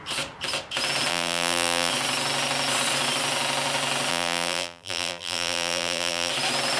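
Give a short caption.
Cordless drill turning an oil pump primer in a Chevy 350 small-block: a few short trigger blips.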